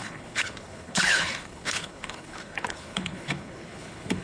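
Scattered light clicks and ticks of a cordless screwdriver working the mirror's mounting screws into the door, with one sharper click about a second in. The screw is binding in its thread, which is put down to dirt or paint in the thread.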